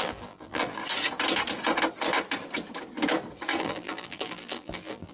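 Plastic-insulated wires and a wire connector being handled and pushed about by hand at a riding mower's starter solenoid: a string of irregular small clicks and rustles.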